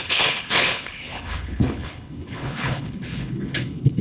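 A few faint, short scuffs in the first second and a click a little before the middle, most likely footsteps on a concrete floor, then quiet room tone with a low hum.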